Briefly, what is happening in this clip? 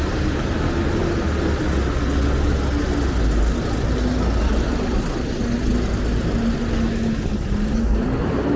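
City street ambience: a steady rumble of road traffic with cars passing.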